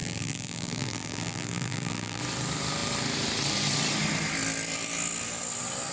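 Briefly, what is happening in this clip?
Road traffic on a flooded street: car, autorickshaw and motorbike engines running as they drive through standing water, mixed with indistinct voices.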